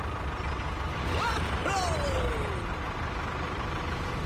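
Low, steady tractor engine rumble. A short rising whistle-like glide comes about one and a half seconds in, then a long falling one.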